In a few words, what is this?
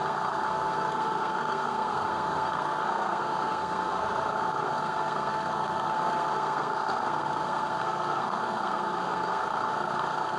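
milling machine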